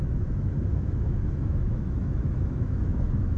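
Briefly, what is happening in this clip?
Steady low rumble of a Daegu Metro Line 3 rubber-tyred straddle monorail car running along its elevated guideway, heard from inside the car.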